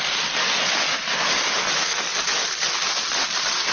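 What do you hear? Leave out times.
Footsteps crunching and rustling through dry fallen leaves.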